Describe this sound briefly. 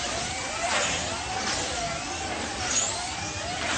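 Wing slot cars' small electric motors whining as they lap the track, the pitch rising and falling as the cars brake and accelerate through the turns.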